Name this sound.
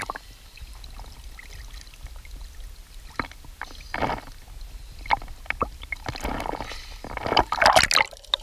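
water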